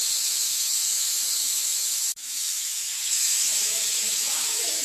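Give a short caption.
Marinated catla fish steaks sizzling in hot oil in a non-stick frying pan.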